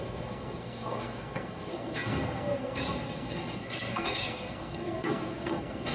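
Dishes and serving utensils clinking, a series of short light clinks with one sharp, louder clink about two-thirds of the way through, over steady room noise.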